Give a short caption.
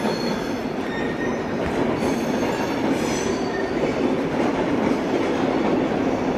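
Loco-hauled passenger train with an SBB Re 460 electric locomotive rolling through station tracks. Wheels rumble and squeal briefly now and then on the curves and points.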